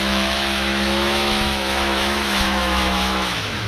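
Competition pulling tractor's engine running flat out with a steady, loud high note, then the revs drop away sharply near the end as it comes off the throttle.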